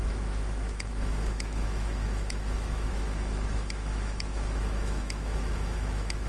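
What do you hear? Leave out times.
Steady low electrical hum with a constant hiss.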